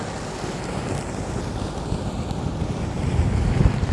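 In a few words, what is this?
brush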